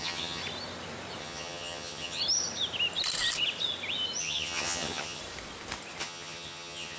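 Small birds chirping in woodland over a steady outdoor hiss, with short rustling noises about two and a half and four and a half seconds in.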